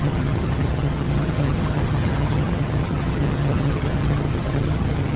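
Steady rushing, rumbling water noise of a running aquarium's filter and air bubbles, heaviest in the low end and unchanging throughout.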